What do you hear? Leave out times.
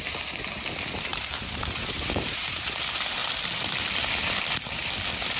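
Dry prairie grass burning at an advancing flame front: a dense, steady crackle of many small pops. Low gusts of wind rumble on the microphone now and then.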